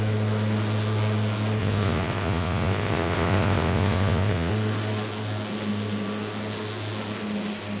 Lawn mower being used on an unkempt, weed filled patch of green that we pretend is a lawn.
Olympus LS-5, internal capsules, no filtering.